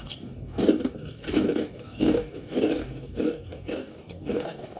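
Crunchy chewing of a spoonful of chocolate-coated Koko Krunch cereal: about seven evenly spaced crunches, starting about a second in.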